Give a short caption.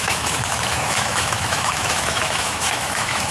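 Rain falling.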